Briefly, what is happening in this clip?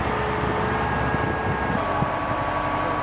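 Military fire truck's engine and water pump running steadily.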